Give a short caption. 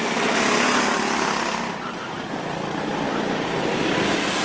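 Several go-kart engines running on the track. Their engine notes rise and fall as the karts pass by and accelerate out of the corners.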